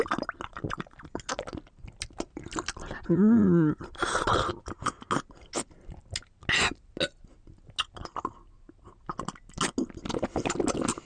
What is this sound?
weird blood drinking
A strange combination of slurps, sips, loud drinking, and burping that I used in an episode of a comedy podcast where a vampire drank a bunch of blood.
burp, burping, drink, drinking, sip, sipping, slurping, straw, vampire